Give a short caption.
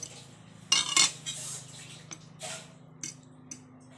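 Metal fork and knife scraping and clinking against a ceramic plate while cutting an omelette: a series of sharp clinks.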